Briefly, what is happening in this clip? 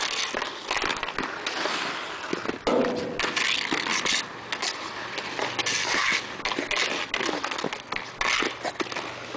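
Inline skate wheels rolling and scraping on asphalt, with many sharp clacks and knocks of hockey sticks striking the ball and the ground.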